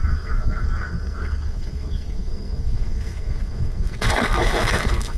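A bird calling a quick run of short notes over steady outdoor background noise, then a loud burst of noise about four seconds in that lasts about a second.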